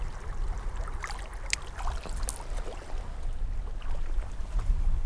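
Wind buffeting the microphone as a steady low rumble over the shallow creek, with a few light water splashes about one to two and a half seconds in as a hand comes out of the water after releasing a trout.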